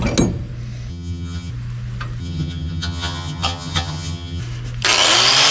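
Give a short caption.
A few knocks.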